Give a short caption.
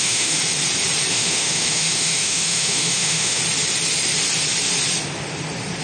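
Gravity-feed compressed-air spray gun hissing steadily as it sprays paint onto a car door.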